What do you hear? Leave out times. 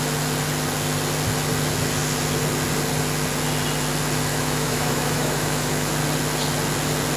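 Steady electrical hum and hiss from the church's microphone and sound system, with three brief faint high chirps.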